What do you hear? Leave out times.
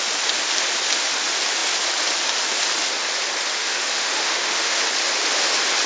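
Small mountain waterfall pouring into a rock pool.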